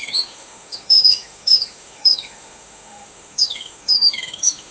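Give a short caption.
A babbler giving short, harsh chattering calls, one after another in quick clusters: the excited alarm of a babbler that has seen a cat.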